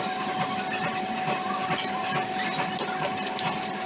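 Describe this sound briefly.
Graphite pencil scratching on drawing paper on a clipboard during shading, with a few sharp clicks and a steady high hum underneath.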